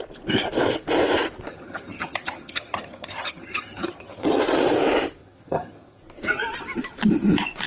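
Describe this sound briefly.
Close-miked eating sounds.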